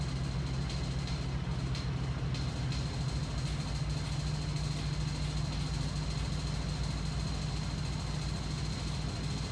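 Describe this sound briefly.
Bench rig of small DC motors and flywheels running steadily: a low hum with a thin, steady high whine over it.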